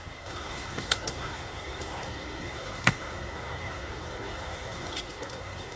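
Pumpkin vine shoots being snapped off by hand: a few sharp snaps, the loudest about half a second in and about two and a half seconds in, over a faint steady background.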